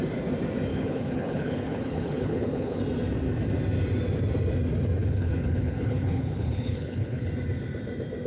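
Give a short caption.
Freight train cars rolling past on the mainline.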